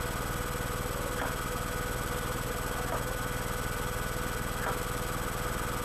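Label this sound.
clicks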